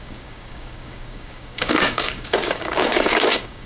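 Loose metal coins clinking and rattling in two short bursts, the second longer and busier, with several sharp clinks near its end.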